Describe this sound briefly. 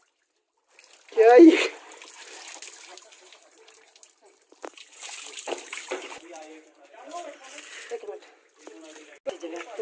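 A stiff plastic brush scrubs a cow's wet hide, with water splashing and trickling, as it is washed by hand.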